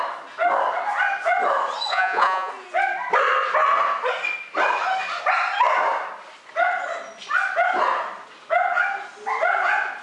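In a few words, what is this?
dog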